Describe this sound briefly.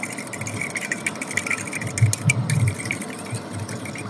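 A fork whisking an egg in a stainless steel bowl: a fast, uneven run of metallic clicks and scrapes against the ringing bowl.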